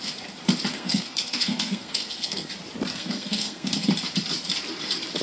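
Several puppies wrestling on a hard floor, their claws clicking and scrabbling in quick, irregular patters.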